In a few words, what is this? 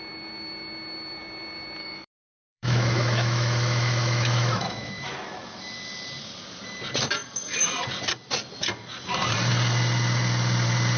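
lathe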